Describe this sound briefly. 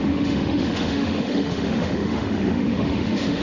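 Flat wagons of a freight train loaded with track sleepers rolling past close by, the wheels clattering over the rail joints in repeated clicks.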